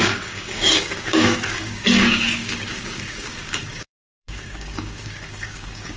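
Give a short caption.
Metal ladle stirring fried soya nuggets into thick sambal in a metal wok, scraping and knocking against the pan in irregular strokes over a faint sizzle.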